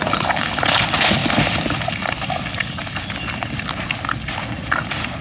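Wild boar herd feeding: a dense run of sharp clicks and crunches from rooting, chewing and trampling. A louder, noisy scuffle comes about half a second in and lasts about half a second.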